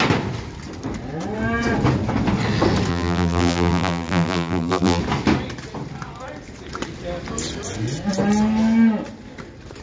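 Cattle mooing twice: a short moo about one and a half seconds in, then a longer, louder one near the end that rises and then holds its pitch. Between and under the calls there is a run of knocks and clatter as the cattle come off the trailer into the pens.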